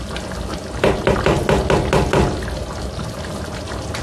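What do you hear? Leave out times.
Pan of creamy chicken a la king sauce simmering on a gas stove, a steady low bubbling.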